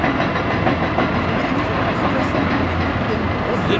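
Steady outdoor ambience at a working marble quarry: an even rumble and hiss with no distinct events.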